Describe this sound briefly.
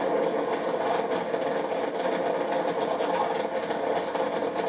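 A big fireworks display heard through a television speaker: a continuous, steady rumble and crackle of many shells with no pauses.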